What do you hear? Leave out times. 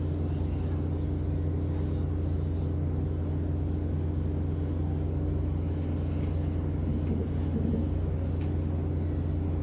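Hydraulic pile-pressing machinery running steadily: a Giken Silent Piler's hydraulic power unit drones with a low hum while the piler presses a pile into the ground.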